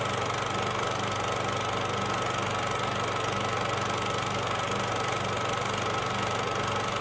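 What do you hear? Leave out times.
Silence.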